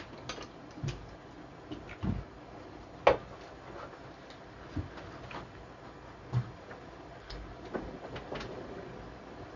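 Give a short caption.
Tableware at a meal of grilled LA galbi: scattered clicks and clinks of chopsticks, tongs and dishes.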